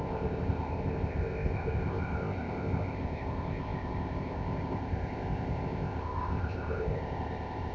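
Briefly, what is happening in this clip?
Taipei Metro EMU101 train running on its track, heard from inside the car: a steady rumble of wheels on rail.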